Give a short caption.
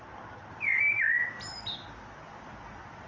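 Common blackbird singing.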